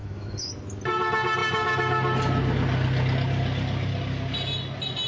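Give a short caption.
Vehicle horn sounding one long steady blast.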